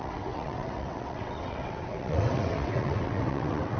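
Steady rushing, rumbling noise of a boat dark ride's cavern ambience. It grows louder, with more low rumble, a little over halfway through.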